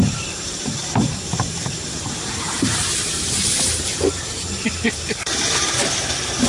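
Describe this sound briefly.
Scattered sharp knocks and bumps from a toddler moving on a plastic slide and wooden play set, over a steady low hum.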